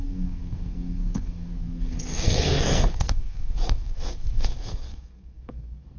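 Metal tines of a pick cutting into and through kinetic sand in a glass, a crisp crunching scrape. It grows loud about two seconds in, with a few sharp ticks, and stops abruptly about five seconds in. A faint low hum is there at the start.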